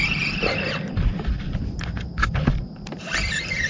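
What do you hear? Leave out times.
A hooked speckled trout being landed at the side of a kayak.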